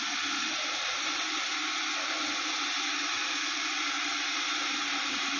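Spice-processing plant machinery running steadily: an even rushing noise with a steady low hum underneath.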